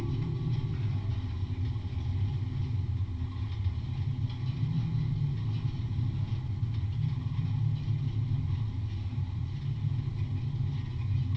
Vabalai, Lithuania, fence at pump station
contact microphones on a fence at pump station